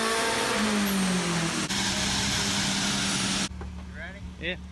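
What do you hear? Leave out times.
Turbocharged Mazda Miata engine run hard on a chassis dynamometer.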